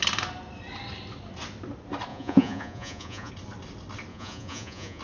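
Hand trigger spray bottle squirting liquid in short hissing sprays: one near the start, then a quick run of them, about three a second, through the second half. A light knock comes a little past halfway.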